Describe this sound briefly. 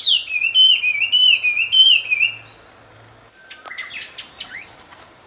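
Chinese hwamei (wambi) singing loudly: a rapid, varied stream of rich whistled phrases in two long bouts.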